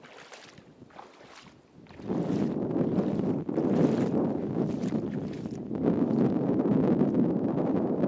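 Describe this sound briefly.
Ocean surf on a beach. It starts faint, with scattered light ticks.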